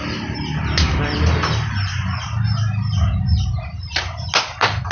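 Pigeons taking off from a loft, with wing flutter and bird chirps over a low rumble. Near the end, four sharp claps come in quick succession.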